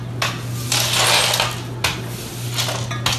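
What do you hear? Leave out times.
Broom sweeping broken glass shards across a wooden floor: the shards clink, tick and scrape.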